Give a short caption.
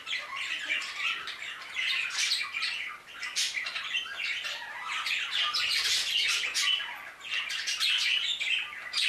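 A flock of budgerigars chattering.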